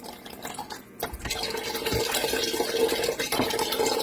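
Beef broth pouring from a carton into a stainless steel pot of liquid: a steady splashing pour that starts about a second in and runs on evenly.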